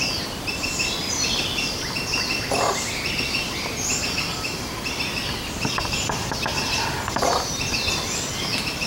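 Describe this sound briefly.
Jungle birds chirping and calling, over a steady run of rapid, evenly repeated high chirps.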